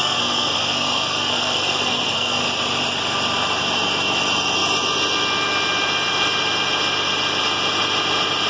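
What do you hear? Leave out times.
A wheat thresher driven off the PTO shaft of a New Holland Fiat 640 tractor, running steadily while threshing, together with the tractor's diesel engine working under the load. It is one continuous, even machine drone with steady tones and no breaks.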